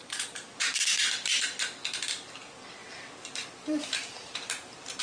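Toothed plastic ripcord being threaded into a Beyblade launcher, its teeth clicking and rasping through in short strokes, busiest about a second in.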